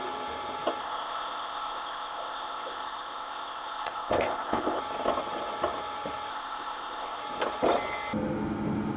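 Subway train cab sound: a steady electrical hum with several steady tones, broken by clattering knocks of the wheels over the depot's track switches about three and a half seconds in and again about seven and a half seconds in. Near the end the sound changes to a lower, steady hum.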